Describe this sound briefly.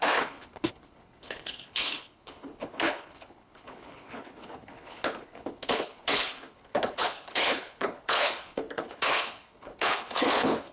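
Plastic bezel strip of an LCD TV's LED backlight panel being pried off by hand, its clips and edges snapping and cracking in irregular runs of sharp snaps with short pauses between.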